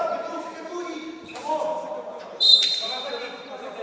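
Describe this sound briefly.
Futsal players shouting in an echoing sports hall.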